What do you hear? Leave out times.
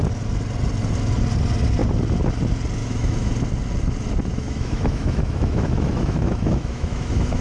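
Motorcycle engine running steadily at road speed, with wind buffeting the microphone.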